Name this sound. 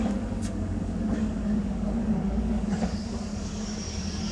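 skid steer engine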